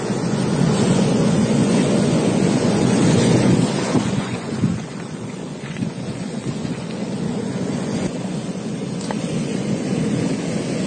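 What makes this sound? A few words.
surf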